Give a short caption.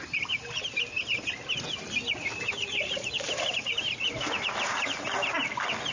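A group of young Cornish Cross meat chicks peeping without a break, many quick high peeps overlapping, with some soft rustling in the straw bedding.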